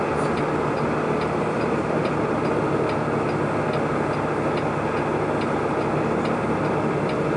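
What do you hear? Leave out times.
Steady road and engine noise inside a truck cab cruising at highway speed.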